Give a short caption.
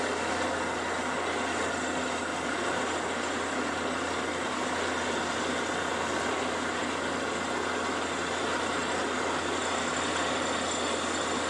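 Borewell drilling rig running while it drills into rock: a loud, steady mechanical din of engine and drill that holds even throughout.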